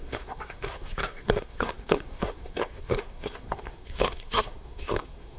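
Close-up crunching and chewing of soft, powdery ice coated in matcha green tea powder: a steady run of crisp crunches, two or three a second, with louder crunches a little past halfway as a new spoonful is bitten into.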